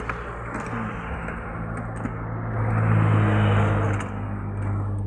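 Motor vehicle passing: a rushing noise over a low engine hum that swells to its loudest about three seconds in and then eases off, with a few light clicks on top.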